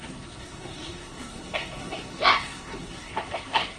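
A dog giving short, high-pitched barks while working around an agility jump: a single bark, a louder one, then a quick run of three.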